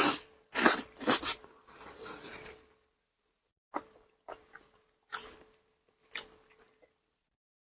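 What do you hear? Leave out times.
Close-miked chewing and wet mouth sounds of someone biting into and eating a spicy pig's trotter.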